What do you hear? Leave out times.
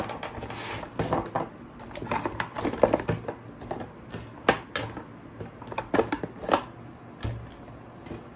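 Plastic toy animal figures knocking and clattering against one another as they are put into a box full of figures.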